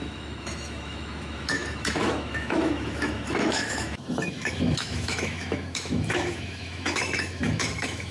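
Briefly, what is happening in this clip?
Hammer striking freshly cast cast-iron cylinder sleeves to knock off their runners and gates.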